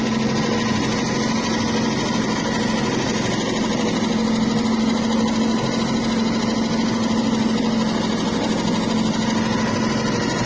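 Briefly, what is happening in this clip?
Stainless-steel soybean dehulling machine running steadily as soybeans pass through and their skins are stripped off.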